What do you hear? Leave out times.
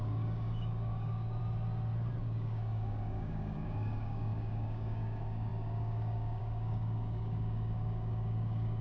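Caterpillar 938G wheel loader's diesel engine running steadily while it plows snow, heard from the cab.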